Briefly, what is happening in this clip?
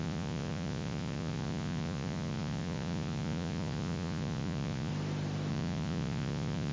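Steady hiss with a low, constant hum and no other sound: the background noise of an old silent-film transfer.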